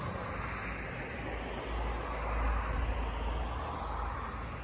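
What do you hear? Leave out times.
Road traffic: cars passing one after another.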